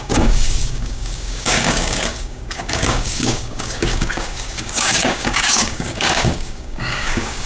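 Cardboard shipping box being opened by hand: packing tape torn along the seam and the flaps pulled back, with rustling and scraping of cardboard and a few knocks as the box is turned on the table.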